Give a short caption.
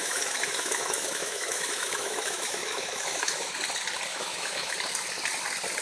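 Small forest waterfall and stream, water splashing and rushing steadily over rocks.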